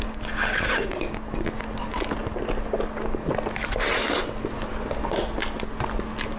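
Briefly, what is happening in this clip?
Close-miked eating sounds: biting into and chewing a soft cream dessert.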